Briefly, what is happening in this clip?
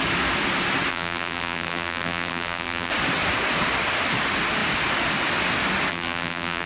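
Kuang Si Falls, a multi-tiered waterfall, with water pouring down its cascades in a steady, even rush.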